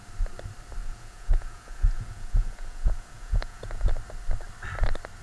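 Walking footsteps picked up as dull low thuds about twice a second, with clothing rustle and a faint steady hum.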